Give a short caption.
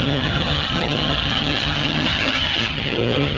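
Several enduro motorcycle engines revving and blipping under load as the bikes climb over log and dirt obstacles, the pitch rising and falling over and over.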